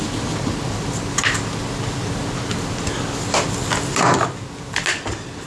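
A few light clicks and knocks from small objects being handled and set down on a workbench, about four in all, the loudest just past the middle, over a faint steady hum.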